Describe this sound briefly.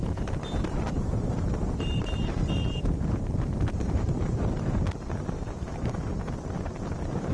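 Wind buffeting the microphone of a moving motorcycle, over road and engine noise.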